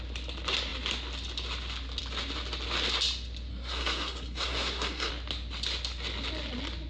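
Plastic pouch of dried cranberries and sunflower kernels crinkling as it is shaken over a salad, with many small irregular ticks as the seeds and fruit fall onto the leaves.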